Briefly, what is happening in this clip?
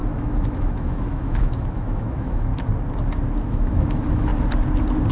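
Ride noise from a camera on the handlebars of a moving electric scooter amid city street traffic.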